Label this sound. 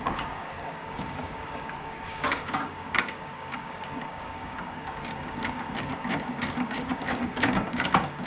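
ratchet wrench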